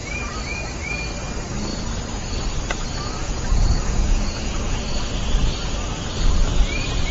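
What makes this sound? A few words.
crickets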